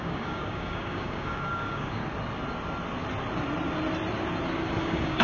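Engine of a tracked auger drilling rig running steadily, with a faint held whine. A single short, sharp knock comes near the end.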